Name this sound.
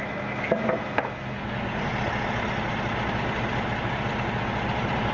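reversing alarm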